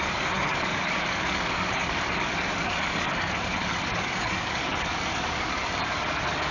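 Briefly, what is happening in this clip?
Fire engines running as they roll slowly past one after another, a steady, loud engine noise with no break.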